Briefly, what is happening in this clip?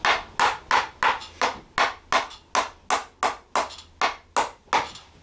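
Tok sen hammer massage.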